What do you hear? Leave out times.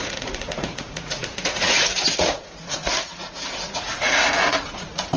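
Polystyrene foam packaging being handled: a foam tray lifted off another and set down.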